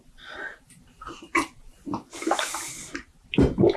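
A man drinking water from a glass: a few quiet gulps and a breathy exhale. Near the end comes a louder knock as he puts the glass down on the table.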